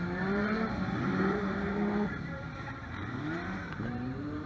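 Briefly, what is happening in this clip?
Several stock car engines revving as the cars accelerate round the track.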